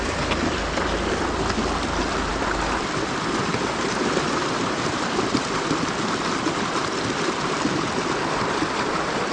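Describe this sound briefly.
Shallow, fast mountain river running over rocks and riffles.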